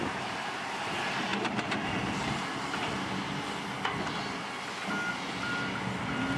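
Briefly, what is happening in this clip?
Diesel engines of Kobelco hydraulic excavators running steadily as they dig wet mud.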